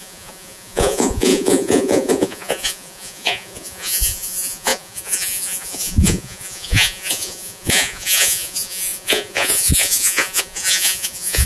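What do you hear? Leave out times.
Soft slime being squeezed, pulled and twisted by hand.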